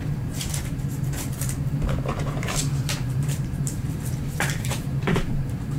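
Trading cards being slid into plastic sleeves by hand: faint scattered rustles and light clicks over a steady low hum.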